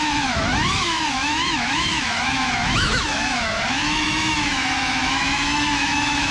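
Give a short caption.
GEPRC CineLog 35 cinewhoop's brushless motors and ducted propellers whining steadily, the pitch wavering up and down with throttle.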